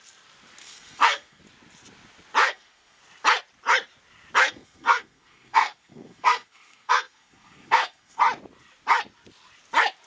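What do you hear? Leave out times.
Rat terrier dogs barking at a garter snake: about sixteen short, sharp barks at irregular intervals, sometimes two in quick succession.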